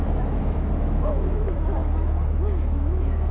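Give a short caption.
City street noise: road traffic with a steady low rumble, and people's voices around.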